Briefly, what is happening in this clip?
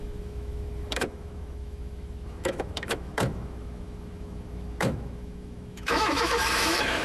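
A few scattered knocks and clunks over a faint steady hum.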